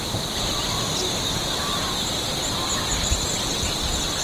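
Steady high-pitched drone of an insect chorus, with faint scattered bird chirps over it.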